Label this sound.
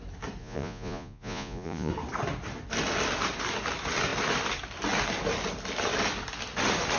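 packing paper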